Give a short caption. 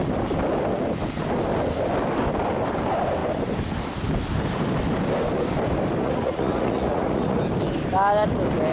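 Strong wind buffeting the microphone over the steady wash of sea surf, with a few brief snatches of voices.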